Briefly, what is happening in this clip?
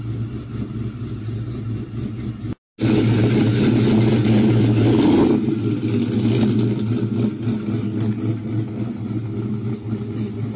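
Engine of a cammed GMC Sierra single-cab pickup idling steadily.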